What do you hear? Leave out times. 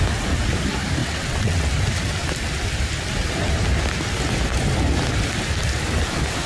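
Heavy monsoon rain pouring steadily onto flat concrete rooftops: a dense, even hiss with small scattered drop-hits and a constant low rumble underneath.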